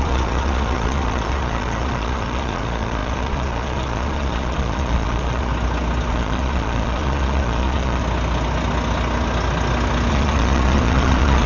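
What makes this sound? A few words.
truck engine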